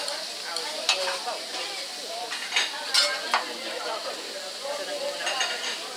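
Chicken sizzling on a hot teppanyaki griddle, a steady hiss, with sharp metal clinks of a spatula against the steel plate, the loudest about 1 and 3 seconds in.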